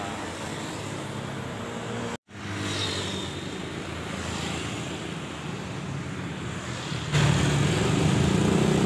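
Steady roadway traffic noise, broken by a brief cut-out about two and a half seconds in. About seven seconds in, a passing vehicle's engine comes in suddenly louder and stays close, its pitch rising slightly near the end.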